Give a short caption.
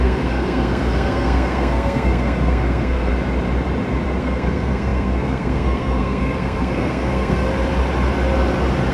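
Class 802 bi-mode train pulling out of the station on its underfloor diesel engines.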